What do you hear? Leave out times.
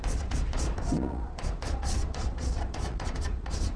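Chalk writing on a chalkboard: a quick, irregular run of faint scratching strokes and taps as characters are written.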